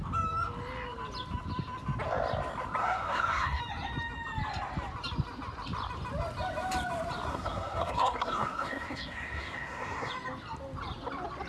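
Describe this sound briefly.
A flock of chickens clucking and calling on and off, with a rooster crowing now and then.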